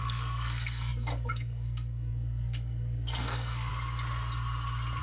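Water trickling and dripping in a toilet tank as a hand moves about in it at the flapper, with a few small splashes and knocks. The tank keeps running because the flapper at the bottom isn't sealing.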